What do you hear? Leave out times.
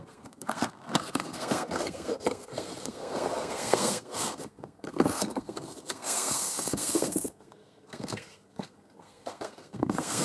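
Cardboard model-train box being opened and unpacked by hand: scraping and rustling of card and paper instruction leaflets, with scattered sharp clicks and knocks.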